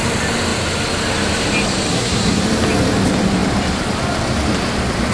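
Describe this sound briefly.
Street ambience: a steady low rumble of vehicle traffic, with faint indistinct voices in the background.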